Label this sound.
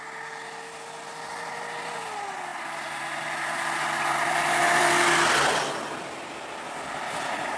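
vehicle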